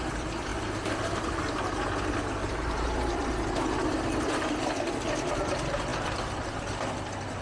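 An engine running steadily at idle amid busy market noise, with scattered sharp clicks and knocks.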